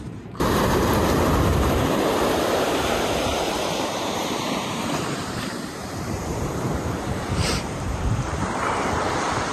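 Ocean surf breaking and washing up a pebble beach, with wind buffeting the microphone. The sound starts abruptly about half a second in.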